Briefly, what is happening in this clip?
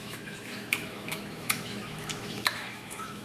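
Close-miked eating sounds.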